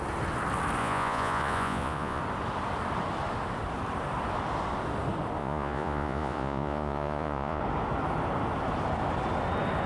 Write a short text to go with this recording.
Montreal international Airport (YUL). This is a spot where people meet to watch the jets arrivals (plane spotting). The planes passes about 40-50 meters above our heads and land just the other side of the highway. Many people take pictures, some are filming, I was alone recording the sound ... :) Zoom H2n, 4 channels mode no editing.